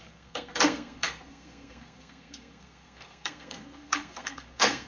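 Mechanical clicks and clunks from a Teac A-450 cassette deck as its cassette door is opened and a cassette is loaded into it, the plastic door and cassette clattering. The loudest clunks come about half a second in and again near the end, with lighter ticks between.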